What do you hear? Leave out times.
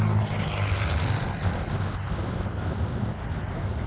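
A road vehicle passing by.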